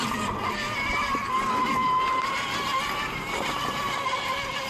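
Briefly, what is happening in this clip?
Electric motor and gearbox of a class 2 RC rock crawler whining as it crawls over rock.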